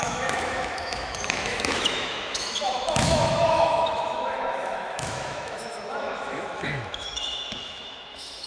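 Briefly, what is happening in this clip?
Indoor futsal play in an echoing sports hall: a ball being kicked and bouncing on the hard floor.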